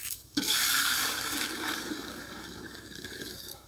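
Liquid herbal leaf decoction poured and splashing in metal vessels: a short click, then a pour starting about half a second in that is loudest at first and fades away over about three seconds.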